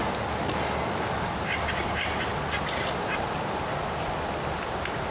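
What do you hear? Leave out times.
Acorn woodpeckers calling with harsh, raucous calls.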